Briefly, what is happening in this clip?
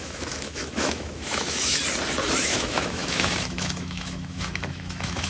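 Nylon tent fabric rustling and crinkling as a dome tent is pulled from its bag and spread out, with a few sharp clicks as the shock-corded tent poles are unfolded.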